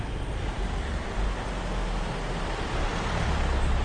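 Motor scooter traffic noise on a street, steady, swelling briefly about three seconds in.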